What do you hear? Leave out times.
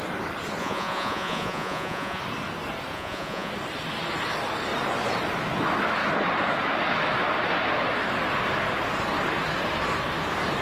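Twin-engine business jet on the runway.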